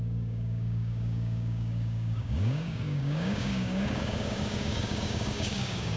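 Single-turbo Toyota 2JZ inline-six in a Lexus SC300, revved by hand from the engine bay. It idles steadily, gets one quick blip about two and a half seconds in, then is revved up and held at higher revs for a couple of seconds before dropping back toward idle at the end.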